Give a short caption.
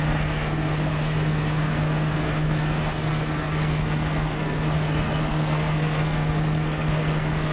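Kawasaki Ultra 300X jet ski's supercharged four-cylinder engine running steadily under way, with the rush of wind and water spray over the handlebar-mounted microphone.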